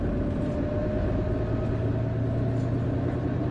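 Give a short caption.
Volvo B9TL double-decker bus heard from inside while driving.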